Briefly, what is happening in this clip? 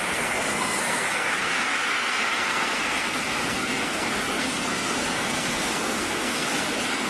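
Container freight train hauled by a Bombardier Traxx electric locomotive passing close by: a steady loud rumble and rattle of the wagons, with a wavering high squeal from the wheels.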